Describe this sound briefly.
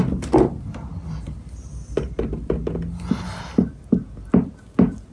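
A scattered series of light knocks and taps on a hard surface.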